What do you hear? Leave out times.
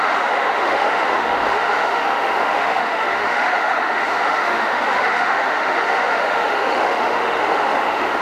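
Freight train of container flat wagons loaded with tank containers passing close by, its wheels running on the rails in a steady, loud noise that holds level throughout.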